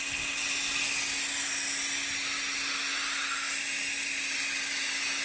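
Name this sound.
leaf blower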